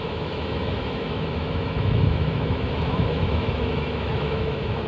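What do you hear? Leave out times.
Diesel engines of Tata Hitachi hydraulic excavators and a Volvo 460 mining tipper running steadily while coal is loaded, a constant engine drone with a steady hum.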